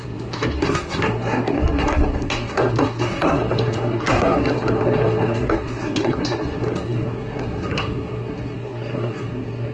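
A cat batting a ball around a plastic ring-track toy: a quick run of clicks and rattles of the ball against the plastic track, with two louder knocks near the middle, thinning out after about seven seconds. A faint steady low hum sits underneath.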